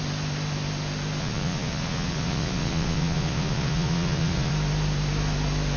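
Steady tape hiss with a low, even electrical hum from a worn VHS copy, and no other sound.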